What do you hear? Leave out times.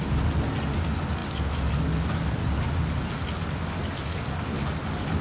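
Steady rain falling on a wet concrete floor.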